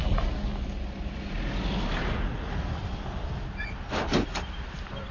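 Low, steady rumble of a vehicle running, with a few sharp clicks about three and a half seconds in and faint bird chirps in the second half.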